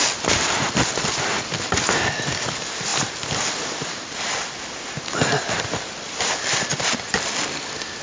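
A boot being set onto a homemade snowshoe of spruce boughs on snow, with irregular crunches and rustles of snow, boughs and paracord lashing being handled.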